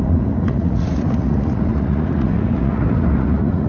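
Steady road and engine noise of a car driving, heard from inside the cabin, with a faint click or two about a second in.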